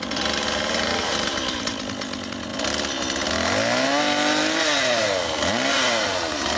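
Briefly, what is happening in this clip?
Chainsaw idling steadily.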